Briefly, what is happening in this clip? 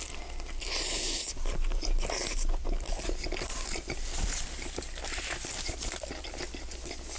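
Close-miked eating of a McDonald's Junior Chicken sandwich: bites and chewing with frequent crunches from the breaded chicken patty and lettuce.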